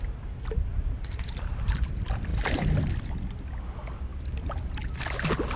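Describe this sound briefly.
Water sloshing against a plastic kayak hull.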